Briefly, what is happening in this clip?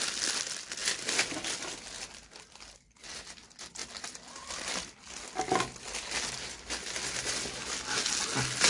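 Packaging of a large parcel crinkling, rustling and tearing as it is unwrapped by hand.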